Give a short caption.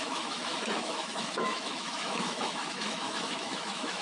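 Steady splashing of water falling from a small cascade into a pond.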